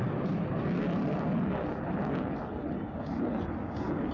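Jet noise from an F-35A Lightning II's Pratt & Whitney F135 afterburning turbofan as the fighter flies its demo manoeuvres overhead: a loud, steady rumble that eases slightly about three seconds in.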